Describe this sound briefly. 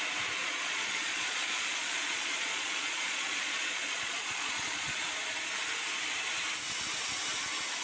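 Band sawmill running with its blade sawing through a log, a loud, steady noise of blade through wood over the machine's running.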